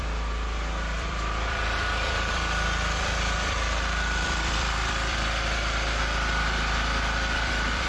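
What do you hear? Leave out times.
Small portable engine generator running steadily.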